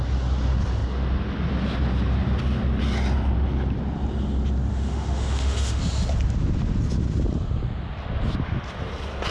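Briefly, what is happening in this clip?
Wind buffeting the microphone over surf and water.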